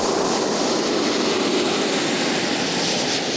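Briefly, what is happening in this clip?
Radio-controlled scale B-2 Spirit jet making a low, fast pass.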